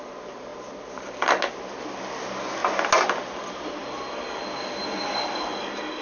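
Handling noise as plastic toy figurines are moved about: two short knocks about a second and a half apart, the second a sharp click, over a low steady hiss.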